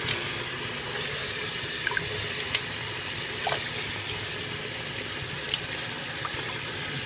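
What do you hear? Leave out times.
Tap water running into a bathroom sink as it fills, with hands swishing in the water and a few small splashes and clicks.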